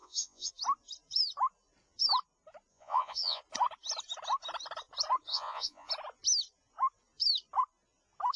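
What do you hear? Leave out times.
White-breasted waterhen chicks calling for their parent.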